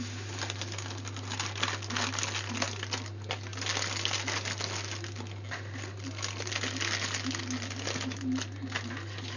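Thin plastic bag crinkling and rustling as hands handle it and pack dry square biscuits into it, an irregular crackle that keeps going.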